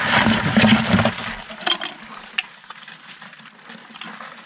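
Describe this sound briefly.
Land crabs scrabbling and clattering inside a plastic bucket.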